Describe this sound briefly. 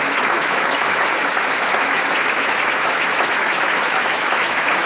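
Audience applauding: a large crowd clapping steadily without a break.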